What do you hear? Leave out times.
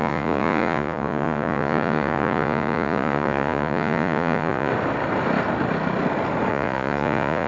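Yamaha WR250R's 250 cc single-cylinder four-stroke engine running steadily as the dirt bike rides along a muddy, snowy track.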